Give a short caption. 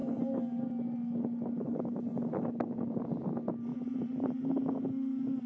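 Several conch shell trumpets (pū) blown together in one long, steady, held note.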